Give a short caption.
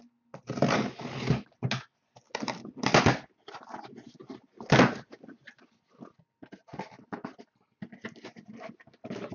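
Cardboard case of trading-card hobby boxes being cut open and unpacked by hand: irregular scraping and rustling of cardboard, with thunks as the boxes are pulled out and set down.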